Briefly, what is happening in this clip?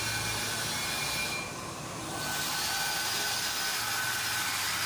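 Metal lathe running.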